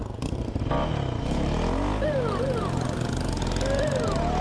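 Motorcycle engine running hard under acceleration, heard from on the bike, its pitch climbing and shifting. Short siren yelps and wails glide over it.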